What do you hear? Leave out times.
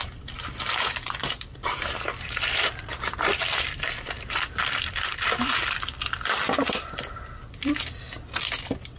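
Thin plastic packaging crinkling and rustling as it is handled, in many short irregular bursts.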